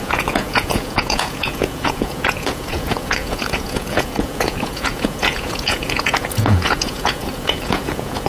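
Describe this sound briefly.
Close-miked chewing of spicy stir-fried pork cartilage (odolppyeo): the cartilage gives many sharp, irregular crunches amid wet mouth sounds.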